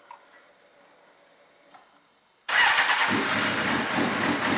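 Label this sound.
motorcycle engine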